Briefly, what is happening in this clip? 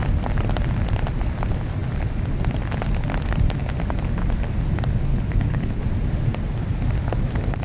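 Steady rain falling, with many sharp individual drop hits over a deep, constant rumble.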